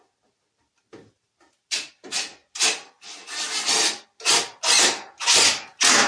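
About ten short rasping strokes of something rubbed against wood, irregular and getting louder toward the end.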